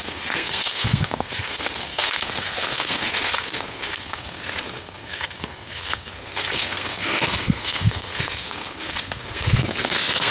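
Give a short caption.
Sugarcane leaves and dry cane trash rustling and crackling as someone pushes through the cane on foot, with irregular footfalls and leaves brushing close against the microphone.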